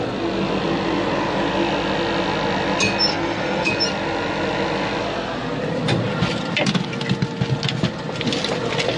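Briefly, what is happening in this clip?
Mine-shaft hoist running steadily as a shaft-sinking bucket fully loaded with rock is raised up the shaft, with scattered clanks and knocks from the bucket and its hook.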